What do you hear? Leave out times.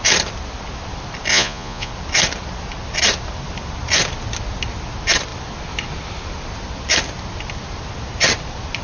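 Ferro rod scraped with a striker to throw sparks into a tinder bundle to light a fire.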